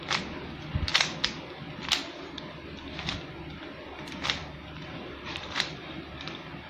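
Stickerless 3x3 Rubik's cube being scrambled by hand: its plastic layers click sharply at irregular moments, roughly once a second, as they are twisted.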